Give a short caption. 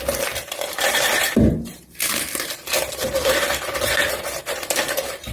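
Dry eggshells being crushed by hand in a glass bowl: irregular crunching and crackling, with shell and knuckles knocking against the glass.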